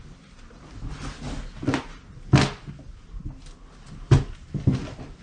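Footsteps crunching and thudding over a floor strewn with broken glass and debris, about seven uneven steps.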